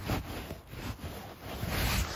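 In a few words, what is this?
rustling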